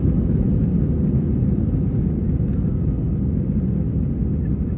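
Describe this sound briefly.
Airbus A320 heard from inside the passenger cabin: a steady low rumble of engine and airframe noise.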